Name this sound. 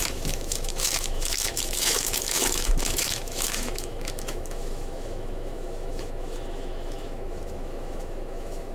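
plastic crinkling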